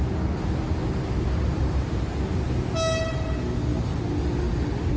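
Approaching commuter train giving a short, high horn toot about three seconds in, over a steady low rumble.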